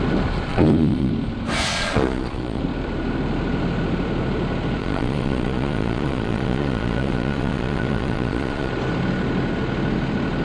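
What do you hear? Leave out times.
Automated side-loading garbage truck's diesel engine running steadily at the curb.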